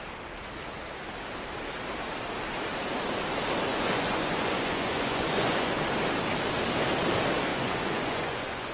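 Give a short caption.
Ocean surf on a beach.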